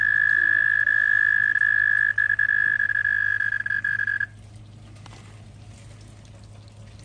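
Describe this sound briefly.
A male toad's mating trill: a long, steady, high trill held on one pitch.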